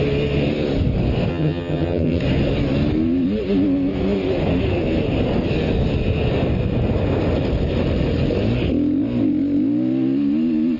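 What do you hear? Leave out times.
Dirt bike engine running hard under the rider, its pitch climbing as the throttle is opened and dropping back with each shift or lift-off, over and over, with a steady rush of noise underneath.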